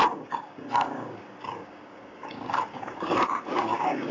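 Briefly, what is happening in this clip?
Jack Russell terriers and a Border Collie growling and yapping in rough play over a stuffed toy.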